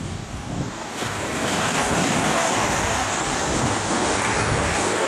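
Ocean surf breaking on the beach, a wash of waves that swells about a second in and keeps going, with wind buffeting the microphone.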